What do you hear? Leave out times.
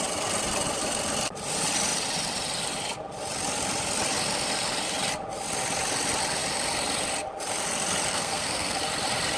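A hand-held gouge cutting into a wooden blank spinning on a wood lathe: a continuous rasping cut with shavings flying off, over the lathe's steady hum, broken by many brief breaks.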